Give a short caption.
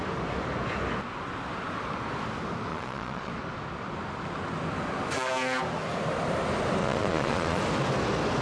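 Scania V8 truck engine running on the road, with heavy road noise.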